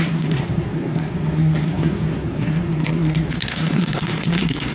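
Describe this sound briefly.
A knife blade cutting and crumbling a bar of soap scored in a wavy pattern: a stream of small crisp crackles and scrapes as the pieces break away, coming in denser spells. A faint low hum runs underneath.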